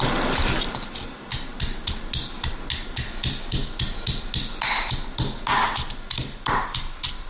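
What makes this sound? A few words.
knife chopping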